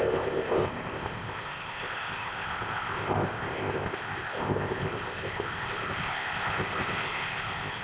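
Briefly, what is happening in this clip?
Diesel engine of a small Komatsu crawler bulldozer working under load as it pushes soil and stone, with the clatter of its tracks.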